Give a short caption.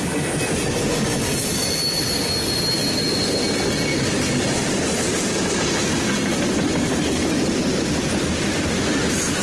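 Freight train cars rolling past at close range: a steady rumble and clatter of steel wheels on the rails.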